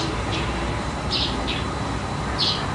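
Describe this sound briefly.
Small songbirds chirping.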